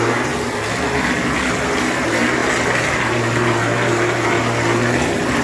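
Plaster spraying machine at work: a steady hiss of wet plaster and air jetting from the spray gun onto a wall, over a steady low machine hum.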